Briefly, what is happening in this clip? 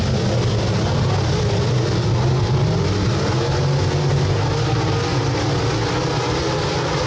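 Dirt-track modified race cars running hard around the track, their engines making a loud, steady, overlapping noise.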